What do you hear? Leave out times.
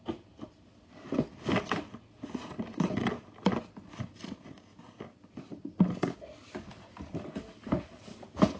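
Cardboard box being worked open with a safety pin and its flaps pulled back: irregular scratching, tearing and knocking of cardboard.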